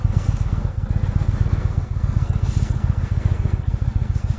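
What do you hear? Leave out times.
Touring motorcycle engine running at low speed with an even pulsing rumble.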